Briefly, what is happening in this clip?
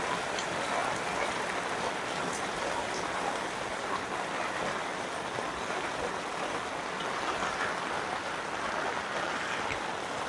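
Heavy rain falling steadily: an even hiss of rain on the ground and surrounding surfaces, with scattered faint drop taps.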